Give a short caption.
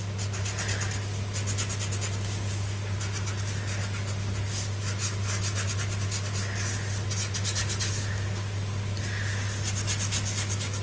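A graphite pencil scratching across paper in many quick, short sketching and shading strokes, over a steady low hum.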